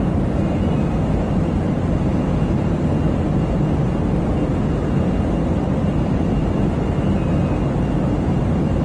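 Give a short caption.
Steady, even machine hum and hiss of an industrial sewing workshop, mostly low, with no separate knocks or stitching strokes.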